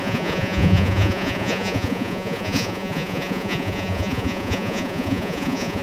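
Pen writing on a paper workbook page: faint, quick scratching strokes of handwriting, with a soft low thud about half a second in.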